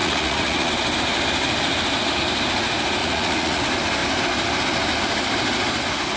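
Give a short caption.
Matisa C75 ballast cleaning machine working on the track: a loud, steady mechanical din of engines and machinery.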